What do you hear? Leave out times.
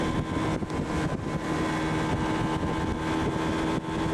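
Honda PCX scooter's single-cylinder engine running steadily at a constant cruise of about 55 mph, with wind noise on the microphone.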